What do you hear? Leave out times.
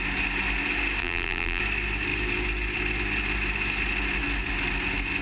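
Engine of a half-scale dirt late model race car running under power through laps, heard from its roof. A continuous drone whose pitch shifts a little up and down.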